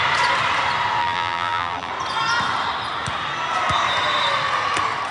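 Indoor volleyball rally: athletic shoes squeaking on the court again and again, and the ball struck with several sharp hits.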